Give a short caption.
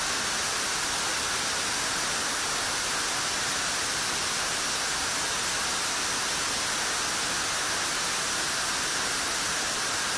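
F-16 jet engine running on a test stand.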